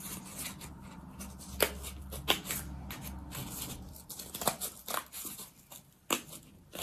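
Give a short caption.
Scissors snipping through cardboard in many short, irregular cuts while a circle is cut out.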